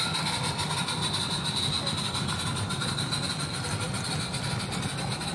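Small-scale garden-railway freight wagons rolling past on the track: a steady rumble of wheels on rails with fast, fine clicking and a thin high tone over it. It dies away near the end as the last wagon passes.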